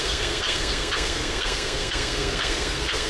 Croome Dale Ln, Malton, UK - field irrigation system ...
field irrigation system ... parabolic ... a Bauer SR 140 ultra sprinkler to Bauer Rainstart E irrigation unit ... what fun ...